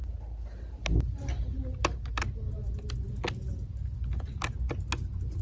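Plastic keys of a Sencor SEC 367/12 desk calculator clicking as a number is tapped in with one finger: about ten sharp presses at an uneven pace, over a steady low hum.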